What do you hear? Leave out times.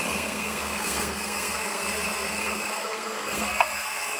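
Tata Hitachi 200 excavator's diesel engine running steadily while the boom and bucket are worked, during a test run after a swing-motor repair.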